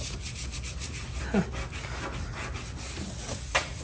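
Microfiber cloth rubbed back and forth by hand on a car's painted body panel, buffing out scuffs: a soft, quick rubbing hiss, with two brief louder sounds, one about one and a half seconds in and one near the end.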